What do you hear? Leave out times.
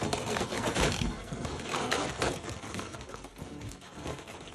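Inflated Qualatex 260Q chrome latex balloons being pinched and twisted together by hand: latex rubbing against latex in a continuous run of crackles and squeaks.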